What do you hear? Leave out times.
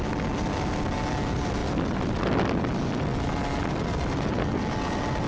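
Small 50cc two-stroke motorbike engine running at a steady cruising speed under wind rushing over the on-board microphone.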